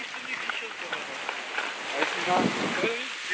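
Mostly speech: short bursts of people talking in French over a steady outdoor hiss.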